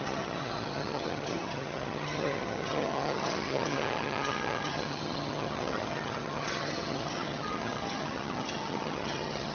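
Steady crowd chatter in a large exhibition hall, with short hissing puffs at uneven intervals from a vertical-boiler live-steam model locomotive running on its track.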